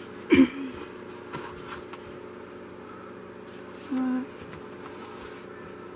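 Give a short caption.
A cardboard shipping box being opened and unpacked by hand: scraping and rustling of cardboard flaps and tape, and scattered clicks and knocks as the knife boxes inside are shifted.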